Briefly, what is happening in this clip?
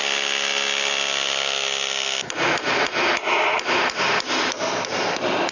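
Electric drill boring an anchor hole.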